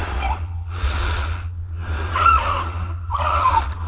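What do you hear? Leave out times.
Beagles yelping on a rabbit's trail.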